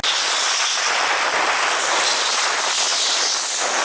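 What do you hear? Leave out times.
Steady rushing noise of riding a bicycle along a path beside a highway: wind on the microphone mixed with tyre noise from traffic on the road alongside.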